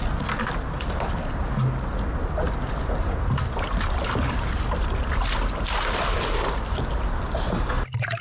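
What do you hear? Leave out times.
Water sloshing and lapping against the hull of a small skiff, over a steady low rumble, with scattered light knocks and clicks.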